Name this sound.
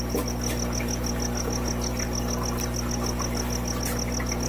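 cricket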